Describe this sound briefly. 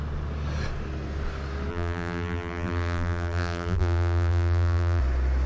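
Diesel engine of an excavator running steadily, a low rumble with a steady whine above it and a few light knocks.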